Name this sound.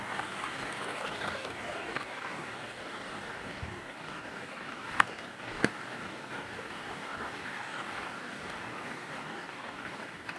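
stream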